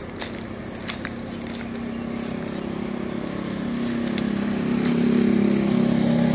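A steady engine hum that grows louder from about halfway in, with a few light crunching footsteps near the start.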